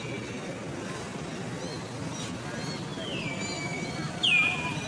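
A high-pitched animal call near the end: a short rise of sound that slides down in pitch and levels off into a held note for about a second. The tail of a similar call is heard right at the start; otherwise it is nearly quiet.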